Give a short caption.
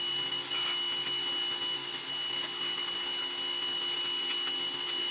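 Greenworks 2000 PSI electric pressure washer running steadily, its motor and pump giving a constant high whine under the hiss of the water jet spraying against the truck.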